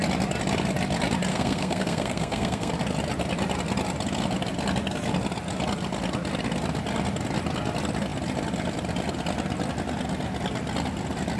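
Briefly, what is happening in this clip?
Outboard motors of small race powerboats running steadily at low speed.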